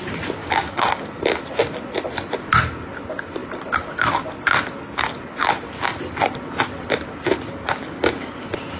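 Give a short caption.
A block of dry chalk being bitten and chewed.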